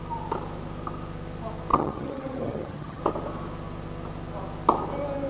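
Sharp knocks of a tennis ball, a few of them seconds apart, the loudest about four and a half seconds in, likely the racket striking the serve. Faint crowd voices underneath.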